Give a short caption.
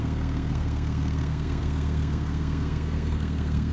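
1999 Jeep Wrangler Sahara's 4.0-litre inline-six idling steadily.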